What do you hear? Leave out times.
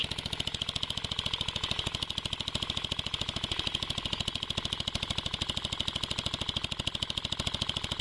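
Briggs & Stratton 8 hp single-cylinder engine of a 1962 Simplicity Model W walk-behind tractor running steadily with a fast, even firing beat.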